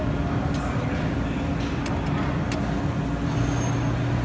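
Steady low electrical hum of arcade machines, with a few faint clicks about one, two and two and a half seconds in.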